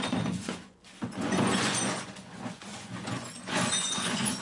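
Loose rusty bolts, nuts, washers and small metal parts poured from a plastic bucket onto a tiled floor: a loud, jingling clatter of metal on metal and tile. It pauses briefly about a second in, then pours again.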